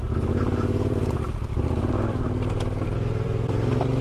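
Yamaha Ténéré 700's parallel-twin engine running steadily.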